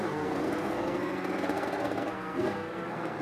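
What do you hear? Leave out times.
Kawasaki Ninja RR 150 two-stroke engine revving at a standstill.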